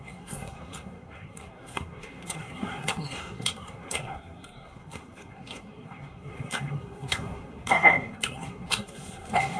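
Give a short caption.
Close-up eating sounds of rice and curry eaten by hand: wet mouth clicks, chewing and lip smacks, with fingers mixing rice on a plate.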